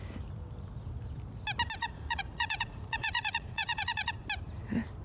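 Squeaker in a plush dog toy squeezed quickly over and over, giving several short runs of high squeaks at about ten a second, starting about one and a half seconds in.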